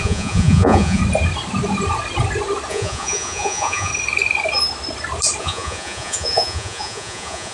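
A child sipping and slurping halo-halo from a cup, with a loud knock about a second in and a sharp click about five seconds later.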